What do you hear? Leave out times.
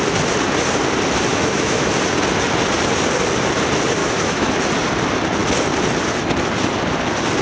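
Steady rushing wind and road noise from a moving vehicle.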